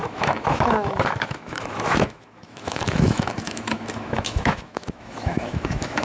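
Handling noise of a phone being fumbled and turned over in the hand: irregular rubbing, crackling and knocks on the microphone. The loudest is one sharp knock about two seconds in, after which it goes briefly quiet.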